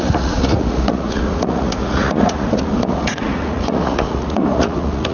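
Plastic squeegee and hands working wet tint film on a headlight lens: scattered light clicks and taps over a steady background noise.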